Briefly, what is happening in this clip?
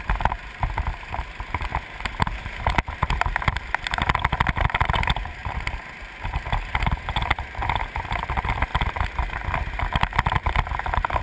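Go-kart engine running at speed, heard from on board, its note rising and falling as the kart goes through the corners, with wind buffeting the microphone.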